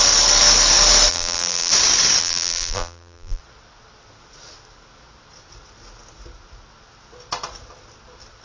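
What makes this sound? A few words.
drill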